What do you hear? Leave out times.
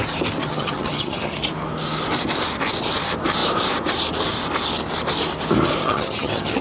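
Small detail brush scrubbing a caravan's rear light cluster wet with cleaner: a steady run of quick, scratchy bristle strokes against the lens and its seams.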